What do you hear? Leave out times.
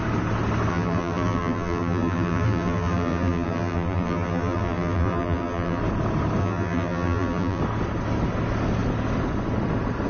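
Tractor's diesel engine running steadily under way, pulling across soft sand.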